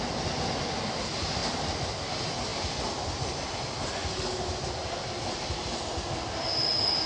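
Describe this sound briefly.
Electric trains running through the station: a commuter train moves past with rail and wheel noise and a traction-motor whine that slowly rises in pitch.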